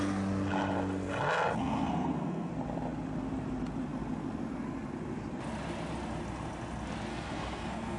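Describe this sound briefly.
Cars driving past one after another: a Ford Mustang, a Dodge Charger and another Mustang.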